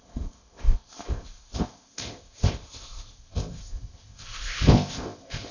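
Footsteps and small knocks of a handheld phone being carried across the floor, then a louder thump and a steady rustle about five seconds in as the wooden front door is reached and handled.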